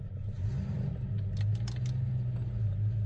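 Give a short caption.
Freshly swapped-in Ford 5.0 V8 running just after its first start.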